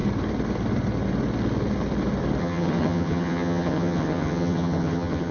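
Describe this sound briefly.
Turbine helicopter running on the ground with its rotor beating rapidly and steadily.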